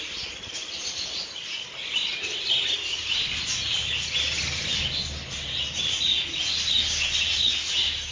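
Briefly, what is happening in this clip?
A flock of budgerigars chattering and chirping steadily as they feed, many short overlapping calls with no pause.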